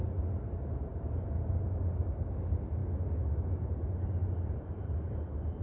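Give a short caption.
Low, steady rumble of a large container ship's engine as the vessel moves past under way.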